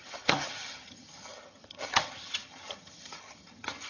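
Hands squeezing and kneading soft homemade play dough in a plastic bowl, with small squishy clicks and two sharp knocks, about half a second and about two seconds in.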